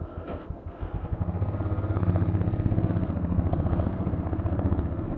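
Royal Enfield motorcycle engine running with a rhythmic exhaust beat, building up about half a second in as the bike moves off, then holding steady.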